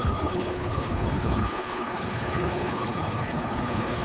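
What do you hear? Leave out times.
Steady apron noise from a parked jet airliner and its ground equipment, with a faint high whine that wavers slightly in pitch at an even pace.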